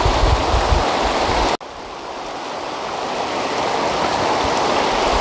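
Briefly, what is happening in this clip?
Steady outdoor rushing noise with gusts of wind buffeting the microphone.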